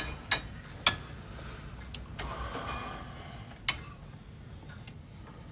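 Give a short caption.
Spoons clinking against soup bowls and plates at the table: a handful of short, sharp clicks at irregular intervals.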